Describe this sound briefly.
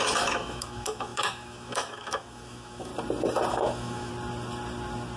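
Irregular small metallic clicks and short scraping sounds from loosening the scroll saw's upper blade clamp with a T-handle key and freeing the blade. The saw motor is off.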